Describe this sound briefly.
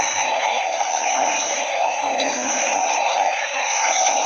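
A loud night chorus of narrow-mouthed frogs calling after rain.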